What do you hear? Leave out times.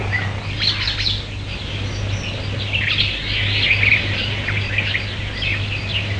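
Birds chirping steadily.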